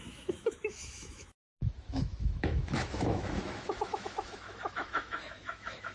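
Water splashing in a backyard swimming pool as an animal swims, with a quick series of short, high calls over it.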